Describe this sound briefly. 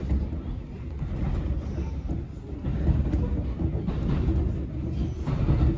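A Fujikyu line electric train running, heard from inside the carriage: a steady low rumble with scattered knocks of the wheels over the track.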